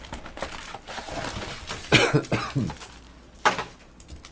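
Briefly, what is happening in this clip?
Plastic shrink wrap crinkling and tearing as it is stripped off a trading card box.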